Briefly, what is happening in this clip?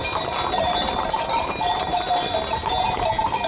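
Sonnailles, the bells worn by a roussataïo herd of Camargue mares, jangle continuously as the herd walks along a road, over the clatter of many hooves on the tarmac.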